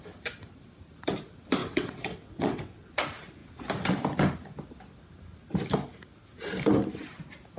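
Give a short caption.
Kittens pouncing on and scrabbling in a cardboard shoe box on a laminate floor: a string of irregular light knocks, thumps and scratches.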